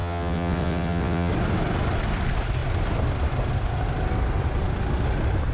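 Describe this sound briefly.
Go-kart engine running hard through laps.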